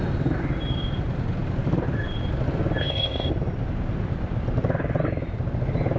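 Motorcycle riding through slow city traffic: engine running with wind and road noise on the rider's helmet microphone. A few short high beeps sound about a half, two and two and a half seconds in.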